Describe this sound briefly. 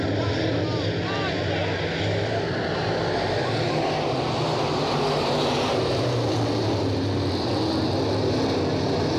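A field of 602 Sportsman dirt-track race cars, each with a GM 602 crate V8, running hard around a dirt oval. The engine notes rise and fall steadily as the cars power through the turns and pass the grandstand.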